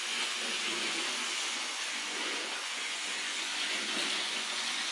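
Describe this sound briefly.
Tri-ang OO gauge model Class 31 diesel locomotive and coaches running on the track.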